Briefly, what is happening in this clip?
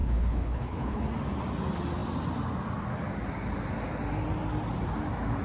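Road traffic: a steady rumble of cars going by on the street.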